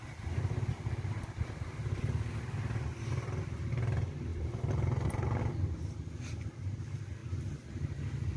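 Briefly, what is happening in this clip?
Wind buffeting the microphone: a low, uneven rumble that swells and drops throughout.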